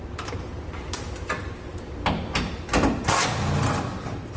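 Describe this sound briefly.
Cordless impact driver with a 12 mm socket hammering out the bolts that hold a truck's charcoal canister. It runs in several short bursts of rapid rattling.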